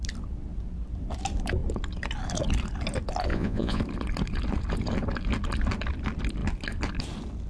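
Close-miked biting and chewing of a glossy, candy-coated translucent cube from a rainbow skewer: many sharp crackly crunches mixed with wet mouth sounds.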